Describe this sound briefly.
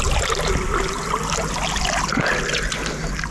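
Water splashing and lapping at the side of a fishing boat as a lure and rod tip are swept through the water beside it, over a low wind rumble on the microphone.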